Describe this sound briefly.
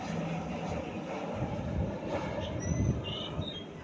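Propeller drone of two Grob G 120TP turboprop trainers flying overhead.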